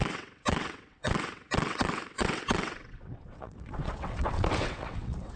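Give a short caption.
Glock 34 9mm pistol firing fast strings of shots on a practical-shooting stage, dozens of rounds in quick pairs and runs.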